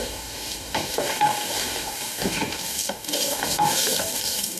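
A wooden spoon stirring thick, sticky cooked risotto in a stainless steel pot as grated pecorino romano is worked in. It makes wet squelching and irregular scrapes, with knocks of the spoon against the pot, the sharpest about four seconds in.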